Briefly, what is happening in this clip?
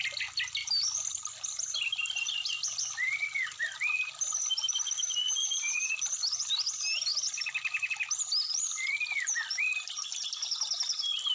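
Brown-chested jungle flycatcher (sikatan rimba dada coklat) singing a long, varied run of quick whistles, chirps and trills, over the steady trickle of a shallow stream.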